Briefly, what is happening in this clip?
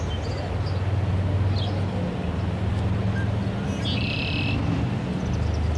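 A steady low motor drone.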